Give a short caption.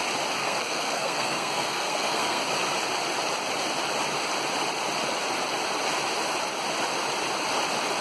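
Small creek cascading over rocks in a short step, the water rushing and splashing steadily.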